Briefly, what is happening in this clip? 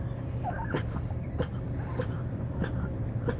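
Pug whining in short, thin whimpers that bend up and down in pitch, crying to be let out.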